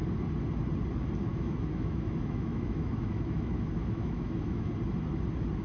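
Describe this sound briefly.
Steady low roar of a Boeing 737-800's CFM56-7B engines and airflow, heard from inside the passenger cabin.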